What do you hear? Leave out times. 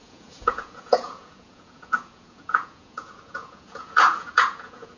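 Scattered small plastic clicks and taps from a horizontal window blind's bottom rail, as its small plastic plugs are prised out with a hand tool.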